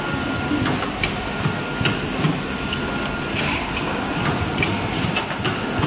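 Steady running noise of workshop machinery, with scattered light clicks and ticks.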